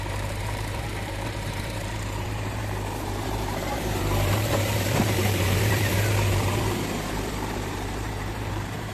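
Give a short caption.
Diesel engines of a JCB 3DX backhoe loader and Massey Ferguson tractors running with a steady low hum.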